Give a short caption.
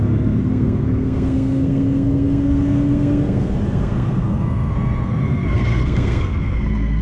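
BMW E90 325i's straight-six engine heard from inside the cabin, pulling under throttle with its pitch climbing steadily.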